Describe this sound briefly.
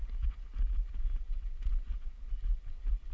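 Wind buffeting the microphone as a mountain bike rolls over bumpy grassland, with a constant rumble and many small rattles and knocks from the bike and camera mount jolting over the ground.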